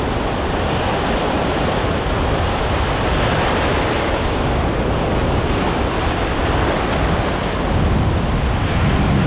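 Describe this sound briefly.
Wind buffeting the microphone over the wash of breaking surf, a loud steady noise heaviest in the low end.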